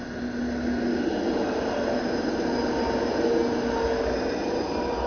Soundscapes > Urban
Passing Tram 17
A sound of a tram passing by. The sound was recorded from Tampere, next to the tracks on the street. The sound was sampled in a slightly windy afternoon using a phone, Redmi Note 10 Pro. It has been recorded for a course project about sound classification.
city, trolley, field-recording, street, tram, outside, traffic, urban